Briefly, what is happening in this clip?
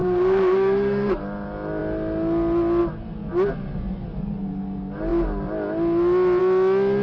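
Porsche 718 Cayman GT4 RS's naturally aspirated 4.0-litre flat-six under hard acceleration, heard from inside the cabin. Its pitch climbs through each gear and drops sharply at quick PDK upshifts, several times over. Between the pulls come quieter lift-off stretches with short throttle blips on the downshifts.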